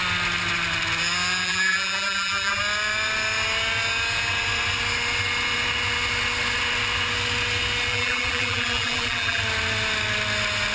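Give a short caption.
Two-stroke racing kart engine on a flying lap. It holds a high pitch along a straight.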